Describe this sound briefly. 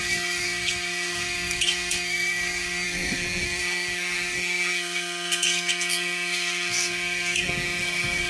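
Compressed-air spray gun spraying wood finish, its hiss over a steady buzzing motor hum, with a few light clicks early on.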